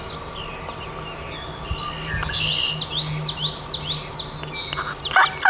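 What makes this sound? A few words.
turkey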